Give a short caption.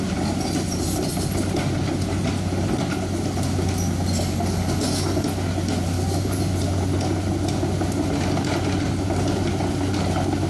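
Komatsu crawler excavator's diesel engine running steadily, with scattered clanks and knocks from its steel tracks and rocks as it works and travels over the stony road.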